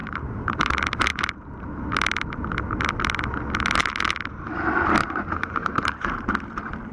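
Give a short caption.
Mountain bike's handlebar-mounted action camera rattling and clattering as the bike rides over street pavement, under a steady rush of road noise.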